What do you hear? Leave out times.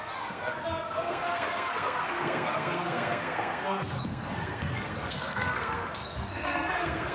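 A basketball being dribbled on a hardwood gym floor during live play, with players and spectators shouting and talking in the echoing gym.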